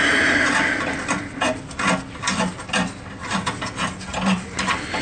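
Light, irregular clicks, taps and rubbing from hands handling parts around a car's rear brake caliper and its bracket, with a short hiss at the very start.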